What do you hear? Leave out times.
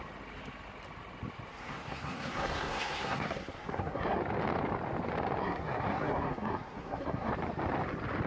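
Wind buffeting the microphone at the open window of a moving vehicle, with the vehicle's road noise underneath.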